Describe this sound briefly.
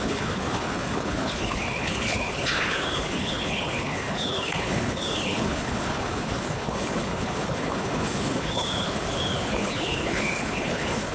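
Steady outdoor background noise with scattered small bird chirps and a few sharp clicks or knocks.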